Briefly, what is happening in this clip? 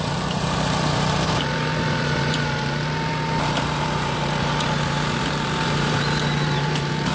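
Small petrol engine on a Graco LineLazer 250 MMA 98:2 airless road-line striping machine, running steadily at a constant speed.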